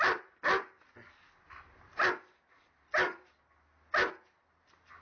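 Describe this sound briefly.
A dog barking at the water spraying from a garden hose: about eight short, sharp barks at uneven intervals, some in quick pairs.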